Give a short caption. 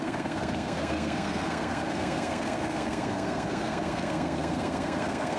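UH-60 Black Hawk helicopter running on the ground with its rotors turning, a loud steady drone of rotor and twin turboshaft engines.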